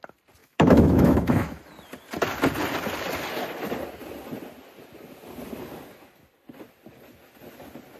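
Plastic sled loaded with wood offcuts being dragged over wet snow: a loud scraping rush that starts suddenly about half a second in, then fades over the next few seconds as it moves away.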